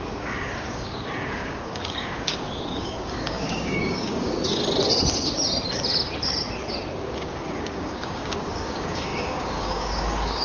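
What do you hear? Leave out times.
Outdoor ambience with small birds chirping and singing in the background, in short repeated phrases.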